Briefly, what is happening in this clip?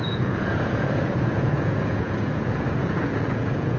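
Steady rumble of riding a motorbike through dense scooter traffic: the bike's own engine and road noise mixed with the scooters running around it.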